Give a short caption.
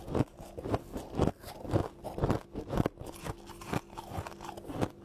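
Close-up crunching of white frost ice being chewed: a continuous run of sharp, crisp cracks as mouthfuls of hard frozen ice break between the teeth. A faint steady hum sits underneath.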